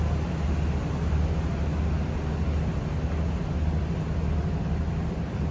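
Steady low droning hum with a hiss over it, from the idling machinery of a parked diesel-hauled passenger train standing at the platform.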